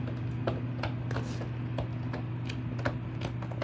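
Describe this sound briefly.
A steady low hum, with a scatter of light clicks and scuffs through the first two thirds.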